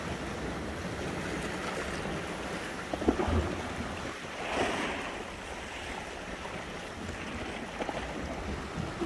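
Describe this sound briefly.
Sea waves breaking and washing ashore continuously, with wind buffeting the microphone.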